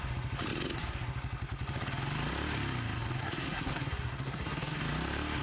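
1996 Suzuki King Quad 300's single-cylinder four-stroke engine running on its freshly rebuilt carburetor with the airbox off. It idles, is revved up and back down twice in the middle, then settles back to idle.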